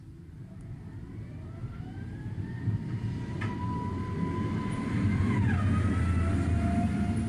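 Wheel-loader snowplow with a V-blade driving past close by: its diesel engine rumble grows louder as it approaches, with a whine that rises in pitch and then drops sharply as the machine passes about six seconds in, fading near the end.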